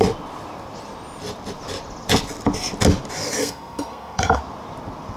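Chef's knife cutting through a kiwano (horned melon) on a wooden cutting board, with about half a dozen sharp knocks and clinks as the blade and the fruit strike the board.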